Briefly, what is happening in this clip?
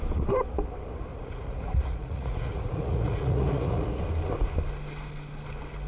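Wind buffeting an action camera's microphone and water rushing and spraying around an inflatable banana boat towed at speed.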